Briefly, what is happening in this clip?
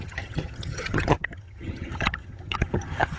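Water sloshing and gurgling as heard underwater around a swimming diver.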